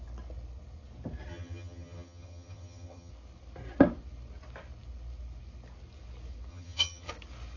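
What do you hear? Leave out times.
Pot of nopal strips boiling in water, with a low steady bubbling. A metal spoon stirs and clinks against the stainless steel pot a few times.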